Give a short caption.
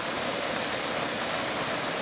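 Water pouring over a lake spillway's rock ledge in a small waterfall.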